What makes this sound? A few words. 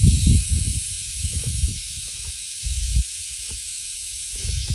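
hiss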